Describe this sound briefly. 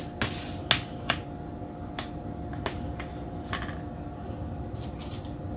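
Scattered light clicks and scrapes of a spoon working avocado mixture into crisp tortilla chip scoops on a plate, over a steady faint hum.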